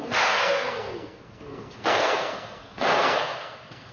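Jiu-jitsu belts lashing against a gi in a belt-walk gauntlet: four sharp whip cracks about a second apart, each dying away in a short echo.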